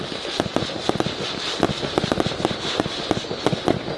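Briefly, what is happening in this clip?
A 100-shot, 21 mm firework cake firing in rapid succession, with many sharp shots and bursts and a steady high whistling from the shells' whistle effects.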